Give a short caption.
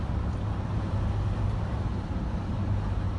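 Steady noise inside a moving car cruising on an open road: a constant low drone of engine and tyres on the pavement, with a softer hiss above it.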